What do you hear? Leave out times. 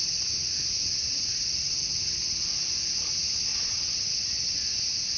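A steady, high-pitched chorus of summer insects, running unchanged without a break.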